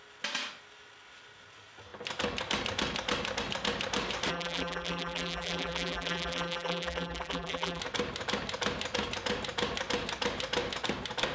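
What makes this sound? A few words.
hammer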